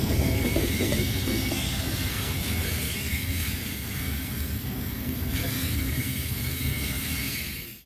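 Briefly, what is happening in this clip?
Freight train passing close: a diesel locomotive's engine drone.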